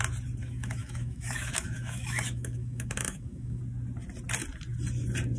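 Notebook paper being folded and creased by hand: faint, irregular rustles and crinkles over a steady low hum.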